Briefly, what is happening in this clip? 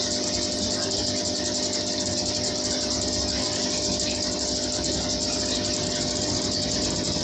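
Steady hum from the aquarium's submersible pump, with a constant high-pitched trill like crickets over it.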